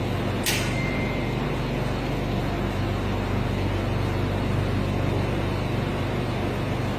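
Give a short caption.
Steady low mechanical hum of background machinery.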